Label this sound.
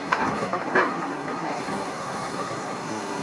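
excavator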